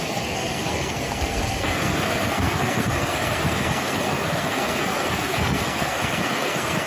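Steady rushing of water flowing and pouring from pipes into concrete trout-farm raceways, cutting off abruptly near the end.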